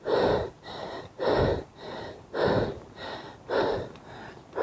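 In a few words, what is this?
breathing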